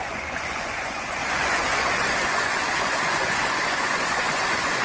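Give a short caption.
Small rocky creek splashing over cobbles and tiny cascades: a steady rush of water.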